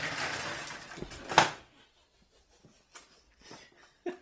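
Metal Lastra Z0 model locomotive and four-axle coach running on bakelite track with brass rails: a rattling running noise for almost two seconds that ends in one sharp loud clack. Then a few soft knocks as the coach is handled.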